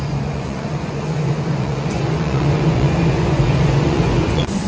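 Airport apron shuttle bus running with a steady low hum, growing a little louder midway, with an abrupt change near the end.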